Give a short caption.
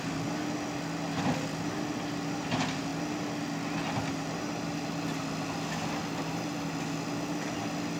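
JCB backhoe loader demolishing concrete.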